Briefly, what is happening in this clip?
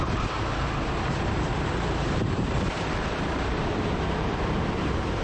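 Engine of a Sodikart rental kart running at racing speed, heard from onboard over a steady rush of air noise, its note shifting as the kart slows and accelerates through the corners.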